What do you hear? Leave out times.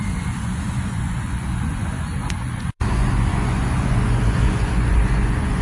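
Road traffic passing close by on a multi-lane road: a steady run of car and SUV engine and tyre noise, with a low rumble.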